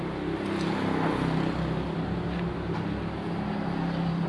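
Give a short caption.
Yamaha 15 hp two-stroke outboard engine running at a steady speed.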